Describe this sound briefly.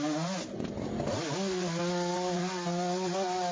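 Two-stroke gasoline chainsaw running at high revs and cutting through coconut palm trunk, its pitch wavering as the chain loads up in the wood.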